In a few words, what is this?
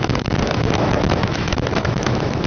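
wind noise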